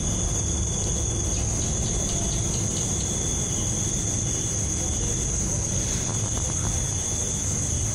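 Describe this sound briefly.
Insects calling in a steady, high-pitched chorus, with a low rumble underneath.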